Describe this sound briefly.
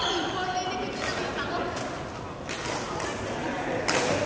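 Indistinct voices talking in a large sports hall.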